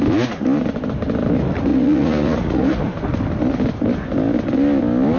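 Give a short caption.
2017 KTM 250 XC-W two-stroke dirt bike engine revving up and down under the rider's throttle.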